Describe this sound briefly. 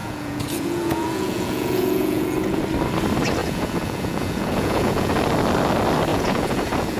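Car engines running in a crowded parking lot as the slowly moving car passes lines of hot rods and muscle cars.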